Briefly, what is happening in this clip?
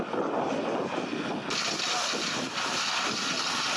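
A steady engine drone.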